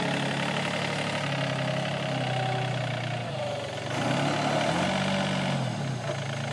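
Quappen Q27 mini loader's engine running as the machine moves, revving up once about five seconds in and then settling back down.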